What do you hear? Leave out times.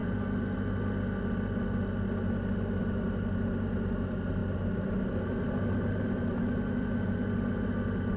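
Triumph Sprint's three-cylinder engine running steadily at a light cruise.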